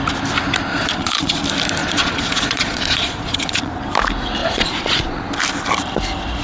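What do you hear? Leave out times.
Beavercraft AX-1 carving axe chopping and hewing a pine blank against a wooden chopping stump.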